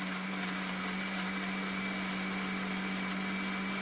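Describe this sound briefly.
Electric countertop blender running steadily at one speed, blending chopped bananas with water and sugar into juice. The motor's hum holds an even pitch with no change in speed or load.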